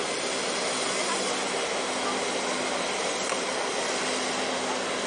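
Steady low drone of a large container ship's machinery as it passes close by, under an even hiss, with one sharp click a little past halfway.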